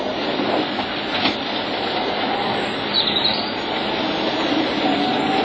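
Model train running on the layout: a steady whir of motor and wheels on the track, with a brief high squeal about three seconds in and a steady motor whine from about five seconds on.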